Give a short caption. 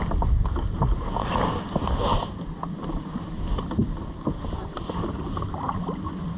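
Scattered light clicks and knocks of fishing gear being handled in a boat.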